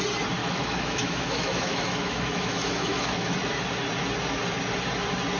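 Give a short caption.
Steady low mechanical hum of a Kellenberger universal cylindrical grinder standing powered up at idle.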